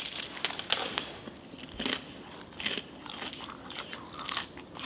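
Biting into and chewing a crispy fried taco shell, with irregular crunches and crackles as the shell breaks in the mouth.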